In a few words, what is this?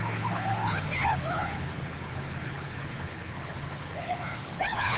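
children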